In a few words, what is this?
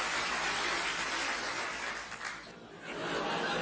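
crowd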